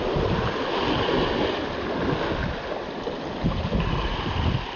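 Sea surf washing over rocky shore ledges, swelling about half a second in, with wind gusting on the microphone.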